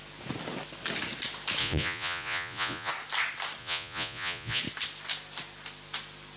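Sparse audience applause: a few people clapping, starting about a second in and thinning out by about six seconds, with one loud thump about two seconds in.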